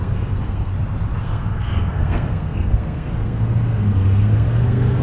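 A heavy truck's engine running steadily, with a second hum rising in pitch over the second half as an engine speeds up.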